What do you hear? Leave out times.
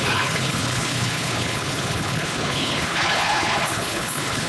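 Honda Win motorcycle engine running steadily under way in dense street traffic, with vehicle horns honking several times.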